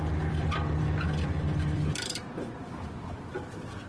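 A steady low machine hum cuts off abruptly about two seconds in, followed by a brief hiss, then only faint handling noise.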